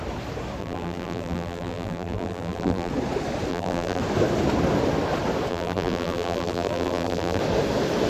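Sea waves washing and breaking among the rocks of a jetty. The surf swells about halfway through and again near the end.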